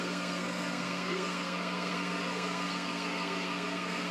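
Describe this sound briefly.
Aquarium equipment running: a steady electrical hum made of several fixed tones, unchanging throughout.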